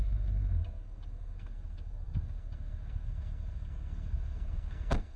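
Low rumble with scattered small clicks and knocks, then one sharp thump about four and a half seconds in: a door of the 2016 GMC Yukon Denali being shut.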